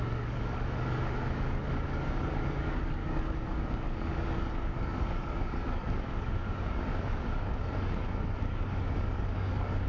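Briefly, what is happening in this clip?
BMW F850GS Adventure's parallel-twin engine running at a steady cruising speed on a dirt road, with steady wind and road noise.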